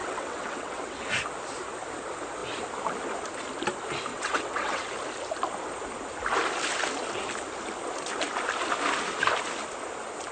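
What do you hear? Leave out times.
Water splashing and swishing as a person wades through a shallow, flowing river.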